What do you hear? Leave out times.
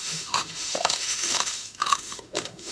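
Crunching of dry, oven-dried basmati rice grains being chewed close to the microphone, a dense run of small crackling crunches.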